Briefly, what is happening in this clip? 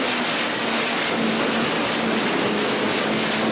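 Jet ski engine running at speed.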